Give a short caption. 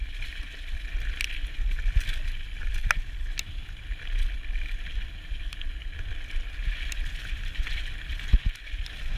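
Scott mountain bike descending fast on a gravel dirt track: wind rumbles on the microphone over tyres crunching on the surface and the bike rattling, with frequent sharp knocks over bumps.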